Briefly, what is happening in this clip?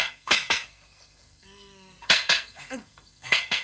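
Wooden sticks clacking together in a sword duel: sharp knocks coming in quick pairs, about four pairs in all.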